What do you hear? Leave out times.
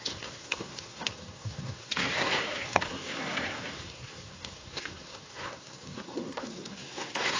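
Meat sizzling on a hot barbecue grill, with sharp clicks of metal tongs as the pieces are turned.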